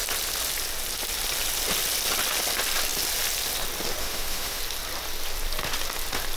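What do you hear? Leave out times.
Garden hose spray nozzle hissing as its jet of water spatters onto a foal and the wet gravel, the hiss swelling and fading as the spray is moved about.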